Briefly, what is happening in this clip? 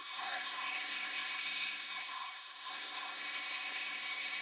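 Angle grinder with a 60-grit flap disc grinding welds on a steel drum flush: a steady high whine over a grinding hiss.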